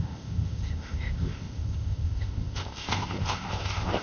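Footsteps splashing through shallow muddy water, starting about three seconds in as a run of quick wet slaps, over a low rumble.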